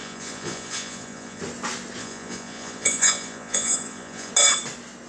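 Metal utensil stirring and tossing couscous salad in a glass bowl: soft scraping at first, then a series of sharp clinks against the glass in the second half, the loudest about four seconds in.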